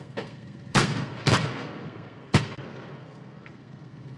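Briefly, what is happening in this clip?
PzH 2000 155 mm self-propelled howitzer footage.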